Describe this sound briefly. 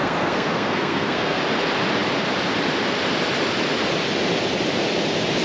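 Surf breaking and dragging back over a steep shingle beach in a heavy swell: a steady, loud rushing hiss.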